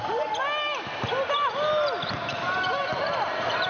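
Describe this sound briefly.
Basketball shoes squeaking on a hardwood court again and again throughout.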